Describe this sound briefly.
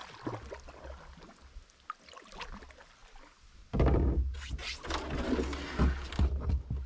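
Canoe paddling on calm water: irregular splashes and drips from paddle strokes with occasional knocks on the hull.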